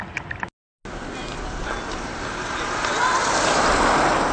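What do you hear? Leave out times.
Outdoor ambience in edited pieces.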